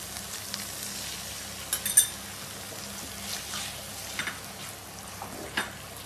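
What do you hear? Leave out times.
Onions and sauce sizzling steadily in an aluminium kadai, with a slotted metal spatula stirring and now and then clinking and scraping against the pan.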